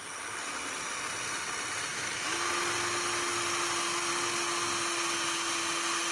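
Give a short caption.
Gaocheng cordless drill running continuously as its bit bores into a plastered brick wall.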